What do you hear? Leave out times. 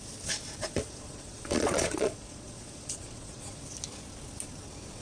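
Wet handling noises of boiled cow tripe and cow leg being picked up and dropped into a plastic bowl: soft squishes with scattered light knocks.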